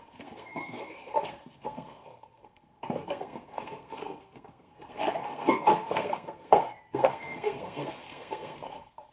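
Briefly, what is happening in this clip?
Cardboard box and plastic wrapping being handled as a new hair dryer is unpacked: irregular rustling, scraping and sharp clicks with short pauses.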